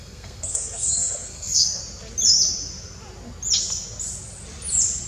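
Wild bird chirping: short high-pitched calls that fall in pitch, repeating about once or twice a second.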